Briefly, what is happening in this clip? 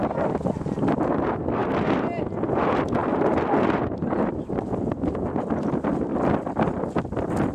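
Indistinct voices with footsteps on dirt and grass, the steps coming as a run of knocks.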